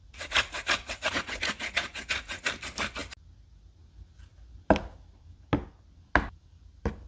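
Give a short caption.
Food prep in a glass dish.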